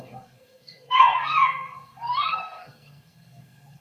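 An animal's two short, high-pitched whining cries, the second rising in pitch, over a faint steady low hum.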